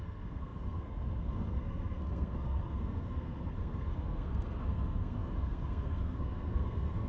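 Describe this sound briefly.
Steady low road and engine rumble inside a car cruising on a highway.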